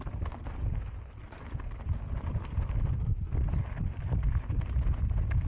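Mountain bike rattling and clattering over a rough, rocky trail at speed, with rapid irregular knocks from the tyres and frame over a heavy low rumble.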